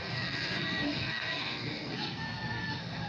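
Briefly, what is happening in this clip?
Electric hair clipper running steadily with a constant buzz as it is passed through hair on the head.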